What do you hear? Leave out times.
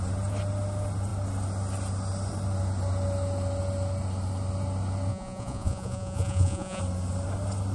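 Komatsu PC200 excavator's diesel engine running steadily under load, with a thin steady whine above its drone.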